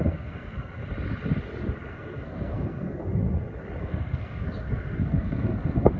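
Wind buffeting the phone's microphone in gusts: a rumbling noise that swells and drops every second or two, with a faint steady hum underneath.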